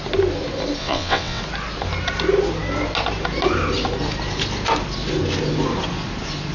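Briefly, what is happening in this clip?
A bird cooing again and again in the background, with scattered sharp clicks and knocks as a hand screwdriver drives screws into a pine board.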